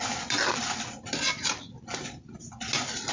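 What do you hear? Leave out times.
Spatula scraping and knocking against a wok in irregular strokes, stirring chicken feet in a thick sauce.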